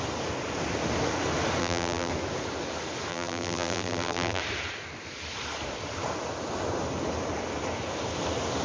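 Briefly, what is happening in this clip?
Small sea waves breaking and washing up a pebble beach.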